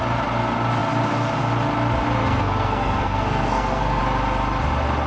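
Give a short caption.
Single-cylinder air-cooled motorcycle engine, repurposed as a pump motor, running steadily at constant speed while it drives a centrifugal water pump through a shaft coupling.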